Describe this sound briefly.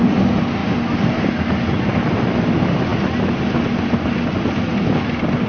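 KSRTC Sarige bus running at highway speed, heard from inside the cabin: a steady engine hum under continuous road noise.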